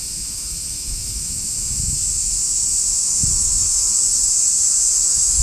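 A steady high-pitched hiss that swells louder about one and a half seconds in, with a few brief low rumbles underneath.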